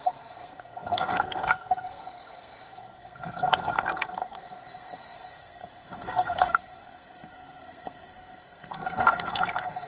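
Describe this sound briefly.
Diver's breathing regulator underwater.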